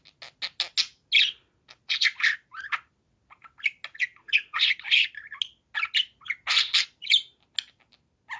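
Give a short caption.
Budgerigar chattering and warbling: runs of short high chirps and squawky notes with brief pauses.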